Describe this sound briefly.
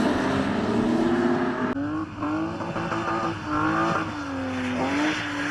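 Drift cars' engines revving up and down again and again through long slides, over tyre noise and skidding on a wet track.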